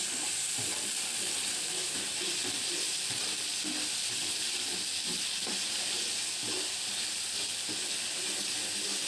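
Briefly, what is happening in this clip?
Blended spice paste with kaffir lime and bay leaves sizzling steadily in oil in a wok, with a metal spoon stirring and lightly scraping against the pan.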